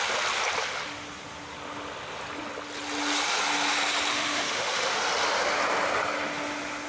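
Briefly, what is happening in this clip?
Small wavelets washing up onto a sandy beach in a few gentle swells.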